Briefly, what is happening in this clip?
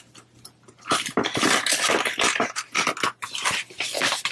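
Paper money and binder pages rustling and crinkling as they are handled in a ring binder, with light clicks and taps.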